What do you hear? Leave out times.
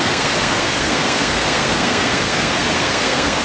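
Waterfall rushing into a rocky pool: a steady, even roar of falling water. A few faint high chirps come through it now and then.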